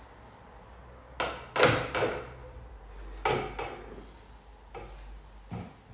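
Tableware knocking and clinking: about six sharp knocks of dishes and chopsticks against plates and the hot pot while food is moved into the pot, the loudest a little under two seconds in.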